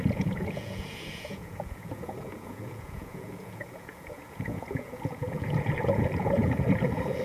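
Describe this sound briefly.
A diver's breathing heard through the underwater camera.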